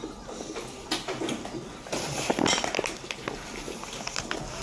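Eating at a dinner table: scattered light clicks and knocks of utensils against bowls and plates, with crunching and chewing.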